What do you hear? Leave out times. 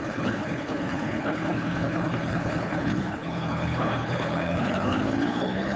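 Air-cooled Kawasaki Z1000 inline-four engine heard from the rider's position.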